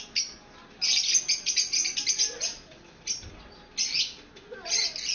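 Lovebirds chirping shrilly in quick runs of rapid high chirps, with short pauses between the runs.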